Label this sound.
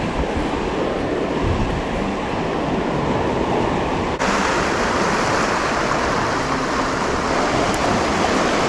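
wind and water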